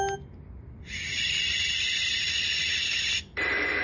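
Dreamegg portable white noise machine's speaker: the last note of its chime lullaby rings out, then about a second in a steady high hiss of white noise plays. Just before the end it cuts briefly and switches to a fuller, lower noise sound.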